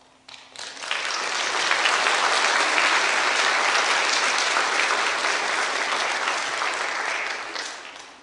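A church congregation applauding: the clapping starts about half a second in, builds quickly to a steady level, and dies away near the end.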